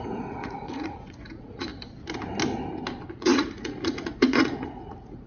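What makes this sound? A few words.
wire terminals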